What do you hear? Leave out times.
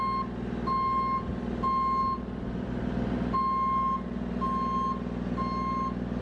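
Bobcat E35 mini excavator's diesel engine running steadily under hydraulic load, heard from inside the cab.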